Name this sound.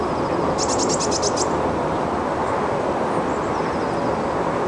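birds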